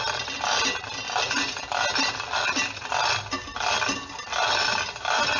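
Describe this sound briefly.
Steel chain of a manual chain hoist rattling and clinking continuously as it is pulled hand over hand to lower a stack of barbell plates, with a few brief pauses.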